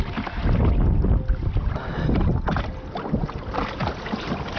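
Wind buffeting the microphone on a fishing kayak, a heavy rumble, with water slapping the hull and irregular knocks and rustles.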